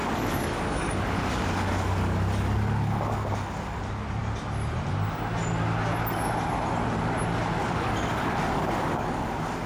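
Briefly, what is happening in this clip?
Steady city street traffic at a busy intersection: car and taxi engines and tyres running together in a continuous wash of noise.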